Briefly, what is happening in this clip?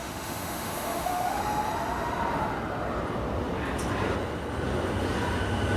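JR East E233-series electric train pulling out of the platform: a brief high ringing tone and a sharp click early on.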